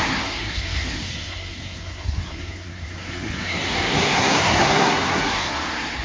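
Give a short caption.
Small waves washing up a sandy beach and drawing back.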